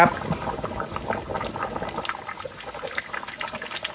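Coconut-milk curry simmering in a wok: faint, steady bubbling with scattered small pops.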